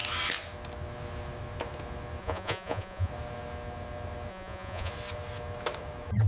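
Scattered sharp mechanical clicks and light metallic ticks, about half a dozen, from a robotic hand's finger joints being worked on, over a steady hum with a few held tones. Near the end a deep whoosh swells in, falling in pitch.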